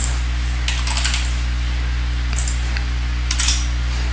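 Typing on a computer keyboard: a few scattered keystrokes in small groups, over a steady low hum.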